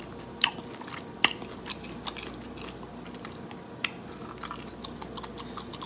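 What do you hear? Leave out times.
Biting into and chewing a crispy fried buffalo chicken drumstick: faint, scattered crunches and crackles of the fried crust.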